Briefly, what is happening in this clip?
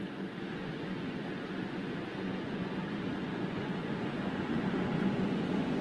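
Drying blowers of a gantry car wash running, heard from inside the car's cabin as a steady rushing air noise.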